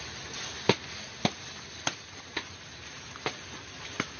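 Sharp chopping strokes of a blade cutting into a date palm's crown where the fruit bunches hang: six separate strokes at uneven intervals, the first the loudest.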